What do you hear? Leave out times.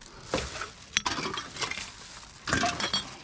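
Empty aluminium drink cans and glass bottles clinking and clattering against each other as a plastic garbage bag of them is handled and shifted in a car boot, with the bag rustling.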